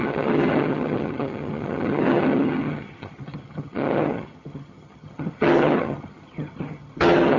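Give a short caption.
Repeated rifle fire.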